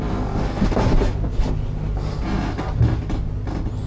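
Handling noise from the open green plastic housing of a dosimeter charger being picked up and turned over in the hands. Rubbing and rustling, with small knocks about a second in and again near three seconds.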